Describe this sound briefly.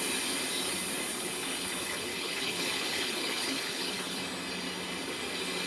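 Passenger train of SBB coaches rolling slowly over the station tracks: steady running noise and a low hum, with thin high wheel squeal throughout and a little clatter over the rail joints.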